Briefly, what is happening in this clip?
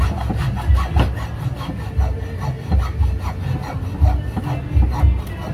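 Hand saw with a metal frame cutting across a wooden pergola beam in steady back-and-forth strokes.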